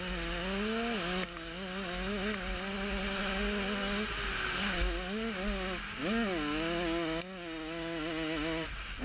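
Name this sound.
dirt bike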